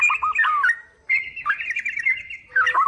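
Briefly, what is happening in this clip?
Yellow-vented bulbuls chattering: several birds' rapid, overlapping calls running almost without a break.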